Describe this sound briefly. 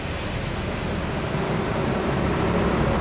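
Diesel engine of a Mitsubishi Fuso tanker truck approaching and growing steadily louder as it nears.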